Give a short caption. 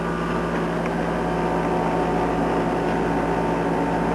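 Air conditioner running: a steady hum and hiss with a low, constant tone.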